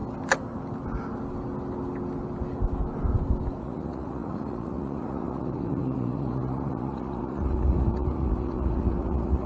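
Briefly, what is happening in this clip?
Steady low hum of a boat motor over water.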